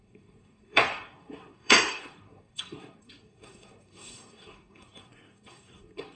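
A person eating spoonfuls of fish curry: two loud sharp slurps about a half and one and a half seconds in, then soft chewing with small mouth clicks.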